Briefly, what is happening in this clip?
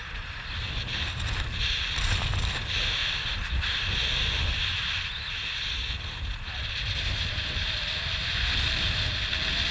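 Wind rushing over an action camera's microphone as a paraglider glides down to land, a buffeting rumble and hiss that swells and eases with the airflow.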